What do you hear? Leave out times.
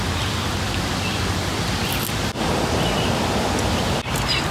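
Outdoor garden ambience.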